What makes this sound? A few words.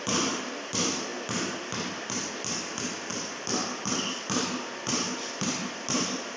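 basketball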